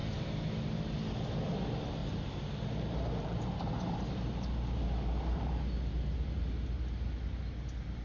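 A motor vehicle running close by: a steady engine hum gives way to a loud, low rumble that is strongest in the middle and eases off near the end.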